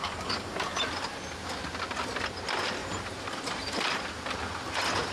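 Footsteps knocking on the wooden planks of a floating barrel bridge: a few irregular thuds, the loudest about four seconds in.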